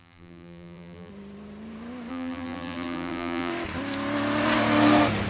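Cross-country rally pickup truck approaching at speed and passing close by. The engine note climbs under acceleration, dips briefly at a gear change about three and a half seconds in, and peaks loudest with a rush of tyre and gravel noise as the truck goes past near the end, its pitch then falling away.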